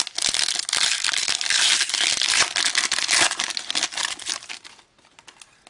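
Foil wrapper of an Upper Deck hockey card pack being torn open and crinkled by hand, a dense crackling that stops about five seconds in.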